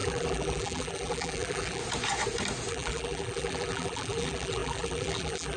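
Screwdriver prying at the lid of a metal paint can, giving a handful of small sharp clicks, a cluster of them about halfway through, as the lid is worked loose. A steady low hum runs underneath.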